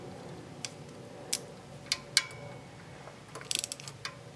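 Ratchet wrench with a 10 mm socket loosening the lock nut on a Kohler V-twin's governor arm: single sharp clicks roughly once a second, then a quick run of clicks about three seconds in.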